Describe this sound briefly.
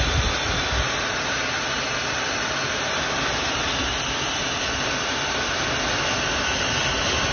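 Hair dryer blowing steadily, a constant even hiss, with a few brief low rumbles now and then.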